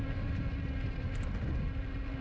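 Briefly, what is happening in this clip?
Wind rushing over a bike-mounted GoPro's microphone while riding along a paved path, a loud, steady rumble with a constant hum running through it and occasional faint ticks.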